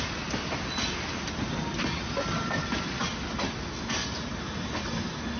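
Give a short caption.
Passenger coaches of a rake being shunted, rolling past close by. There is a steady wheel rumble with many irregular clacks over the rail joints, and now and then a faint brief squeal from the wheels.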